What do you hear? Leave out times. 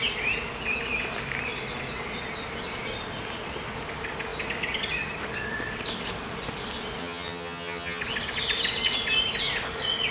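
Songbirds singing in phrases of rapid trills and chirps, over a faint steady hum.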